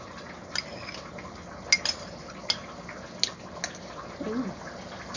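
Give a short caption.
Metal spoon clicking against a ceramic bowl now and then during a meal, over a steady low kitchen background.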